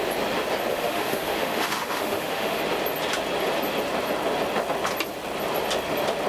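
Diesel railcar running along the track, heard from inside the driver's cab: a steady rumble of engine and wheels, with sharp wheel clicks at irregular intervals.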